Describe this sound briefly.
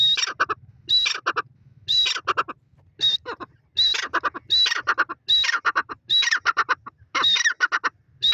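Grey francolin calling.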